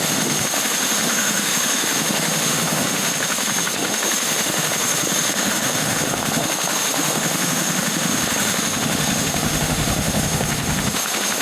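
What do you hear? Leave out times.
CH-47 Chinook tandem-rotor helicopter running on the ground with both rotors turning: a constant rushing noise from the rotors and twin turbine engines.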